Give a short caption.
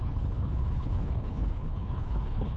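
Wind buffeting the microphone and road noise while riding a bicycle, with a steady high whine throughout and scattered clicks and knocks.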